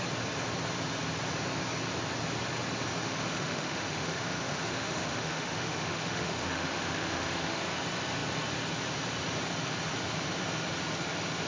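Ford Expedition V8 idling with a low steady hum under an even rushing hiss of flush water overflowing from the degas bottle through a PVC pipe into a plastic bucket.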